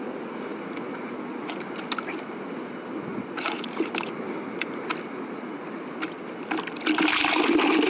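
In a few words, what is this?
fish splashing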